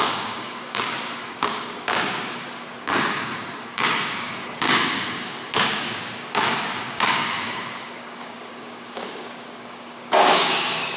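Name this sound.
basketball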